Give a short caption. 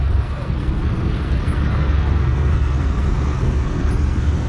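Steady low engine rumble and road noise of an open-backed passenger truck, heard from the passenger benches in the back as it drives along a street.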